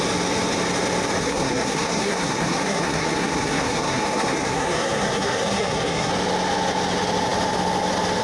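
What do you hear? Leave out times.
Wheat thresher running steadily as sheaves are fed into it: a constant mechanical drone with a steady hum that holds unchanged throughout.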